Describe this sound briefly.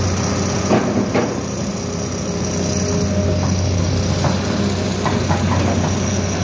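Hitachi EX270LC crawler excavator's diesel engine running with a steady low hum.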